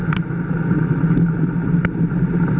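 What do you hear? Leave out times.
A blokart land yacht running at speed on hard sand: a steady rush of wind over the microphone and tyre rumble, with frequent sharp ticks.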